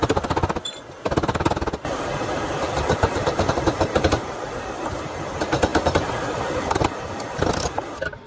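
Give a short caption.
Hammer blows on a brass collar being shaped over a brass rod held in a bench vise, coming in irregular runs of sharp strikes over a steady background noise.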